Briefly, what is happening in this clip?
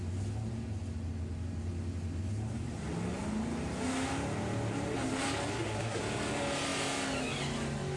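Small-block Ford 302 V8 of a 1984 Fox-body Mustang bracket car idling, heard from inside the cockpit.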